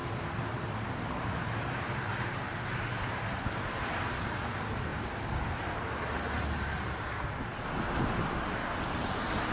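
Steady road and wind noise from a car driving along.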